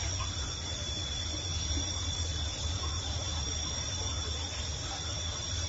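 Night insects trilling steadily in a faint, unbroken high-pitched chorus, with two continuous high tones.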